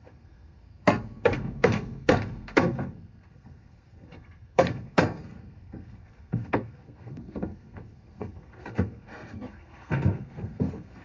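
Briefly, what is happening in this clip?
Rubber mallet blows on a wooden cabinet panel, knocking it loose from the frame.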